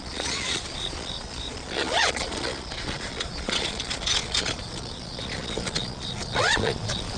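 Wind rumbling on the microphone, with scattered clicks of handling and two short rising squeaks, about two and about six seconds in. A faint pulsing high tone runs underneath.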